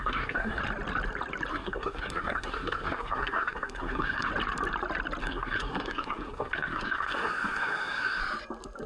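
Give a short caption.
Underwater water noise heard through a camera's waterproof housing: a steady rushing and bubbling that dips briefly a few times.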